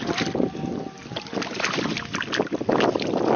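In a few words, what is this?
water splashing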